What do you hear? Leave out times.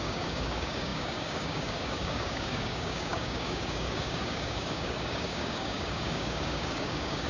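Steady rainfall: an even hiss of many drops, holding the same level throughout.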